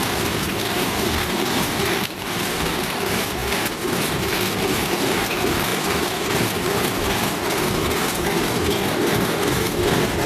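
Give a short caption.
Automatic blister-bottle cartoning machine with leaflet inserter running: a steady, rapid mechanical clatter over a steady hum.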